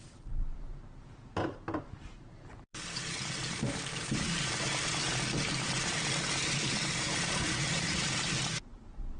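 Kitchen tap running onto quinoa in a fine-mesh strainer over a stainless steel sink for about six seconds as the grain is rinsed; it is a loud, even hiss that starts and stops abruptly, with a few light knocks in it. Before it, dry quinoa pours from a measuring cup into the strainer with a short hiss, followed by two clicks.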